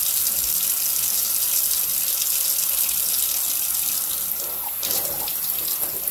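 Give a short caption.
Kitchen faucet running steadily into a stainless steel sink as green bell peppers are rinsed under the stream, starting after a brief silence. A few dull thumps come through the running water.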